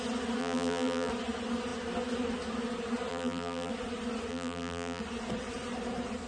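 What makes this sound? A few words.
honeybee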